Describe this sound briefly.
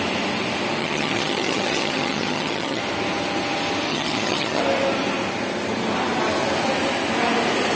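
Steady hiss and hum of an automatic linear TIG seam welder at work, the arc burning while a motor-driven carriage carries the torch along the seam.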